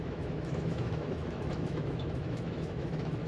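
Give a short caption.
A motorhome rolling slowly along a dirt and gravel road, heard from inside the cab: a steady low rumble of engine and road noise.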